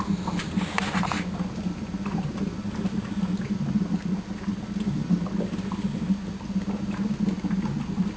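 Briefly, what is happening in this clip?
HHO electrolysis gas bubbling through water in a plastic bottle, with a steady, wavering low hum underneath.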